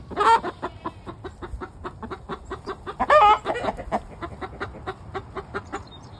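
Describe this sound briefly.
A flock of chickens clucking, with many short clucks throughout and three louder, wavering squawks.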